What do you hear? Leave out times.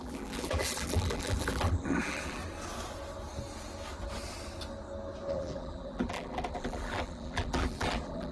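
Scattered knocks and clicks of hand tools and a leather sheath being handled on a workbench.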